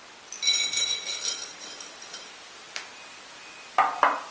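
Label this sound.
pouring nuts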